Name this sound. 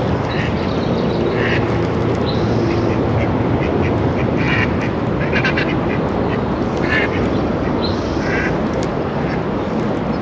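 duck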